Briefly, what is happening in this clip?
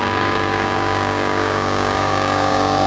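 Motorcycle engine running hard at fairly steady revs during a burnout.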